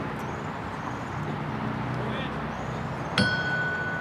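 A brass bell struck once about three and a half seconds in, ringing on with a steady tone. It is tolled after each name read out in a roll call of the dead.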